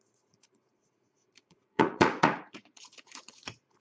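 Three sharp knocks of a hard plastic toploader holding a hockey card, tapped on the table in quick succession about halfway through. They are followed by crinkling of a soft plastic card sleeve and a few light clicks.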